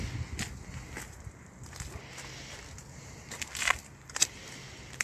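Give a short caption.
Footsteps of a person and an Akita Inu on a leash on a paved path and dry leaf litter: irregular faint crunching and crackling.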